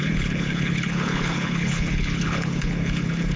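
Steady low hum of an electric bow-mounted trolling motor running, with a few faint clicks.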